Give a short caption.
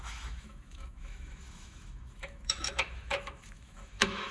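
An open-end spanner working the nut of a threaded-rod bushing puller, pressing a rubber-metal control-arm bushing into its housing. It makes irregular metallic clicks, knocks and scrapes as the spanner is turned a little at a time and set back on the nut, with the bushing close to fully seated.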